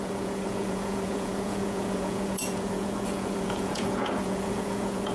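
A spoon clicks once against a glass jar, then digs and scrapes through dry cake mix inside it a little after four seconds in, over a steady low hum.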